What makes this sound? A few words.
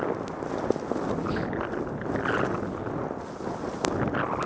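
skis on snow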